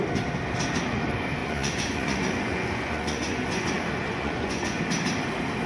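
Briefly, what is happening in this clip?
Tobu Tojo Line electric commuter train passing close by at a level crossing: a steady rumble of wheels on rail, with its wheels clicking over rail joints several times.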